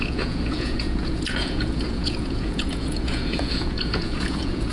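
A person chewing a mouthful of crispy battered fried seafood, with soft, scattered crunches and small wet mouth clicks.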